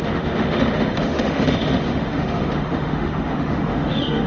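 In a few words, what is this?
boat engine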